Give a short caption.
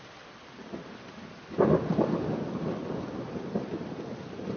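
Heavy rain falling steadily.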